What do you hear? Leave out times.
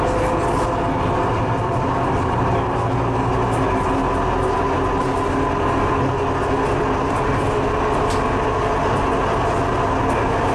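Scania bus heard from inside at the front while it cruises along a concrete guided busway: a steady rumble from the tyres and the running gear, with a drivetrain whine that rises slowly in pitch.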